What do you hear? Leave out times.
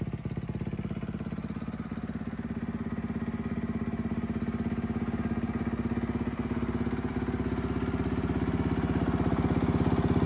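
A 2025 Honda CRF250RX's single-cylinder four-stroke engine idling through a Pro Circuit Ti-6 titanium exhaust.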